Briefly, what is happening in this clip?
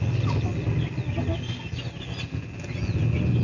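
Chick peeping faintly as it hatches out of its shell in an egg incubator, over a steady thin high whine.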